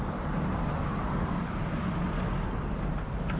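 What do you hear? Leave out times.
Steady rumble of wind and road traffic heard from a moving bicycle.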